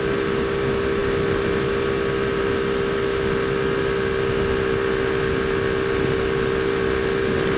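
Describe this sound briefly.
Honda Astrea Grand's small single-cylinder four-stroke engine running at full throttle while riding, with wind rushing past.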